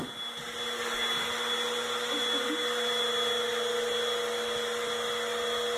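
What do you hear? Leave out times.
Vacuum cleaner running steadily, its motor giving a constant whine over a rushing hum.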